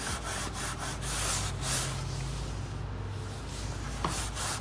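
Cloth rag rubbing a furniture butter into the bare wooden bottom of a drawer, in quick back-and-forth strokes, about three or four a second.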